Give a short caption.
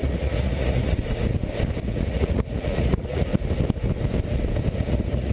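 Heavy wind buffeting on the microphone of a camera mounted on a BMW K1600GTL touring motorcycle riding at road speed, with the bike's inline-six engine running underneath.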